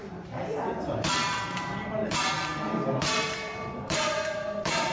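Five shots from a CO2 pistol, about a second apart, each followed by the clang of a steel plate target ringing as it is hit.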